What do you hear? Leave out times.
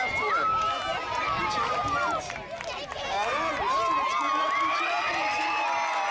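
A crowd of children shouting and cheering, many high voices overlapping.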